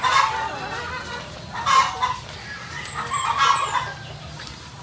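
A flock of layer chickens clucking and calling, with three louder calls: about half a second in, about two seconds in, and a longer one around three and a half seconds in.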